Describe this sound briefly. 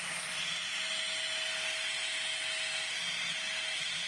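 Siemens Green Power Edition vacuum cleaner motor screaming with its suction fully blocked by a vacuum gauge: no air can get through, so the motor runs at redline rpm.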